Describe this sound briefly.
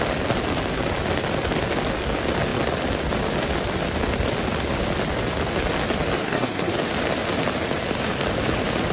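Heavy rain falling, a steady, even rushing hiss that does not let up.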